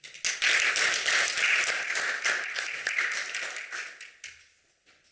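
Audience applauding: a short round of clapping that fades away and stops about four and a half seconds in.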